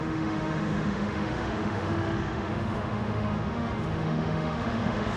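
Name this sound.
car engine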